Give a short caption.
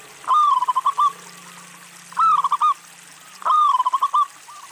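Local Javanese zebra dove (perkutut) singing.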